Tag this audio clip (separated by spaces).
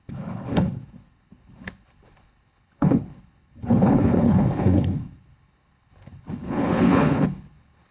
chair metal steel wood